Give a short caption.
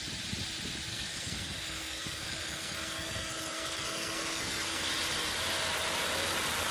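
Massey Ferguson 6475 tractor's six-cylinder diesel engine running steadily under load while pulling a plough, getting louder as the tractor comes up close.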